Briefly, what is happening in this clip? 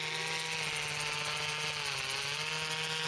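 Engine of a large radio-controlled model autogyro, driving its pusher propeller in flight with a steady pitched drone.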